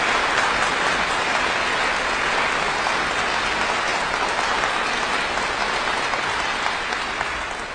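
Audience applauding in a concert hall, a dense steady clapping that dies away near the end, leaving a few scattered last claps.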